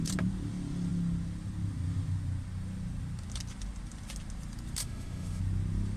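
Light plastic clicks and rustles of a pleated cabin air filter being handled in its plastic frame, in two small clusters: one near the start and one around three and a half to four and a half seconds in, the sharpest click near the end of that cluster. A faint low steady hum runs underneath.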